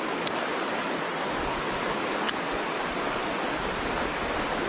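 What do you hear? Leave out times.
Steady rushing of a shallow river rapids over rocks.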